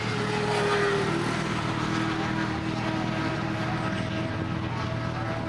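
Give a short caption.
Vehicle engines running and being revved: a steady drone with one engine held at high revs and slowly easing off.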